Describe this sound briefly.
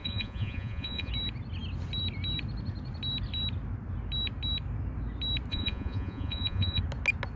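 Drone remote controller beeping during return-to-home: short high beeps repeating steadily, mostly in pairs, over a low steady rumble.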